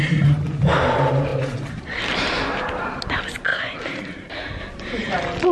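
A woman's breathy, whispered voice, with no clear words.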